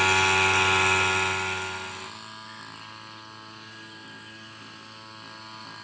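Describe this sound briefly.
Motorised backpack sprayer running with a steady hum while it sprays weedkiller.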